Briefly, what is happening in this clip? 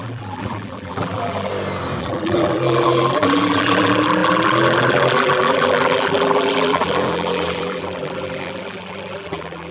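Scuderia Cameron Glickenhaus SCG 004C race car's 6.2-litre V8, developed from a GM LT4 pushrod engine, at racing speed on track.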